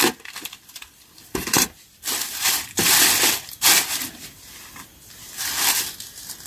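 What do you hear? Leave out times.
A cabbage being cut with a knife and its leaves torn off on a plastic chopping board.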